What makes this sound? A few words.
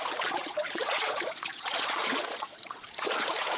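water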